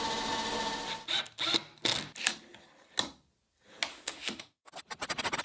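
A small power drill running steadily for about a second, then stopping. Light clicks and knocks follow as a metal ball-bearing drawer slide is handled and fitted against a wooden drawer side, ending in a quick run of rapid clicks.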